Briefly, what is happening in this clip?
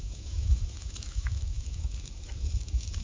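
Steak sizzling on a wire grill over a wood campfire, the fire crackling, over a low rumble.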